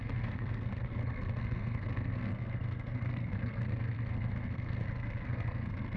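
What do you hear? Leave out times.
Light high-wing aircraft's engine and propeller running steadily at a constant, low-pitched drone, heard from a camera mounted outside on the airframe.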